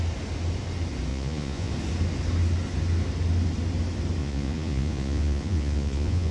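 Container flat wagons of a freight train rolling past close by on the through line, a steady loud rumble of wheels on rail with a deep low hum that swells and eases.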